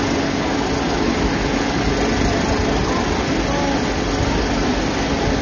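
Steady city street background: a constant low engine-like hum with a steady drone and faint distant voices, with no sudden sounds.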